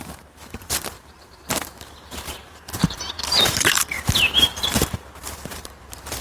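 Footsteps on a dry forest dirt path littered with twigs and needles, uneven crunching steps with a louder scuffling crunch a little past halfway. A bird chirps briefly a couple of times around the middle.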